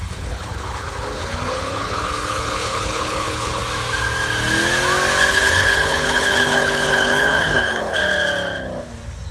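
Pontiac G8 GT's 6.0-litre V8, with long-tube headers, a Borla cat-back exhaust and an aftermarket cam, revving hard under full-throttle acceleration and rising in pitch through the revs. From about four seconds in, the tyres squeal steadily in wheelspin, then the car's sound drops away near the end.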